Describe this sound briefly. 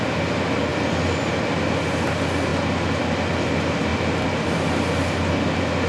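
Steady mechanical room noise, a low hum and hiss with a faint constant high whine, and a few faint ticks.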